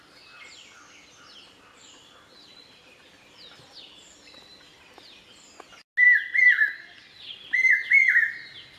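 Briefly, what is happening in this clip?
Common hawk-cuckoo calling.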